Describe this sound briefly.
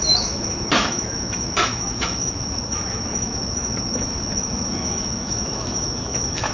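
Acorns dropping out of an oak tree and knocking on a wooden deck: single sharp knocks at irregular intervals.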